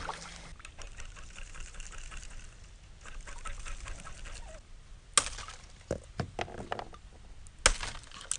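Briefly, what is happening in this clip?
Water sloshing and trickling around a kayak, with a few sharp knocks.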